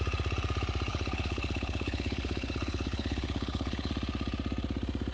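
2023 KTM 350 SX-F's single-cylinder four-stroke engine idling steadily, with an even, rapid exhaust beat.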